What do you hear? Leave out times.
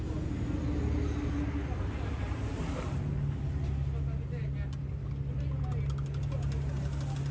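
A nearby engine runs with a steady low hum, over the light clinking of a metal spoon stirring milk in a glass measuring jug.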